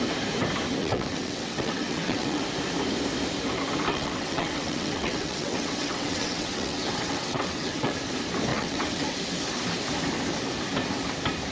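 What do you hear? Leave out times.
Steam-hauled passenger train running along the line: a steady rumbling running noise with steam hiss and the regular clatter of wheels over the rails.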